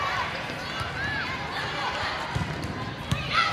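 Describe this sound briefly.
Volleyball match din: many overlapping voices of players and spectators.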